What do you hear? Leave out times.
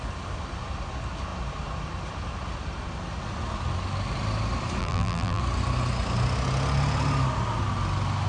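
Town-centre traffic with bus engines running as buses move through a junction.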